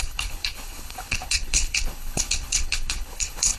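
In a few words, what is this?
paintbrush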